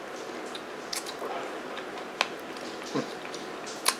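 Noodles being slurped and chewed: a few sharp wet smacking clicks from the mouth, with a short falling hum about three seconds in.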